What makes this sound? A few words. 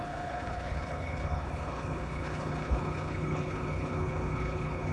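drink maker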